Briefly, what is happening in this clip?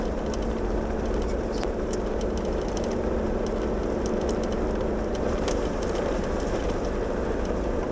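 A vehicle's engine and tyres running steadily on a paved highway, with a few faint ticks.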